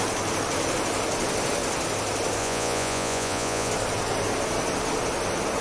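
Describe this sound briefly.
Steady mechanical din of industrial multi-head embroidery machines running, with a constant low hum underneath.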